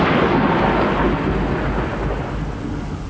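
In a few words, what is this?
crash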